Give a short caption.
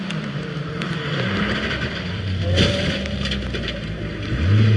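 Rally cars on a gravel stage passing one after another, their engines revving hard and dropping in pitch again and again through gear changes and lifts, with tyres sliding on the loose surface.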